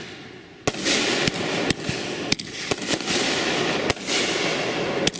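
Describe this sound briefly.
A 500-gram consumer fireworks cake firing in the night sky.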